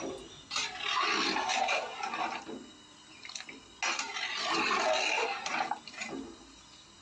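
A steel ladle stirring watery chicken curry in a metal pot: sloshing liquid and ladle scraping against the pot, in two spells of about two seconds each, the second starting with a sharp knock.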